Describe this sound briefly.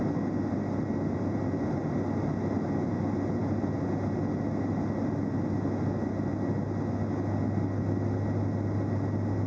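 Steady cabin noise inside a Dassault Falcon 2000LX business jet cruising at about Mach 0.80: an even rush of airflow over the fuselage with a low engine drone and a faint thin whine held on one pitch.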